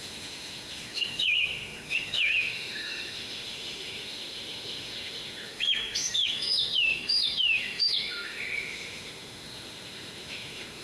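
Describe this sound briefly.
Songbirds singing.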